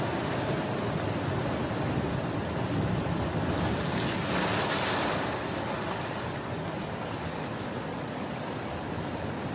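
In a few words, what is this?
ocean waves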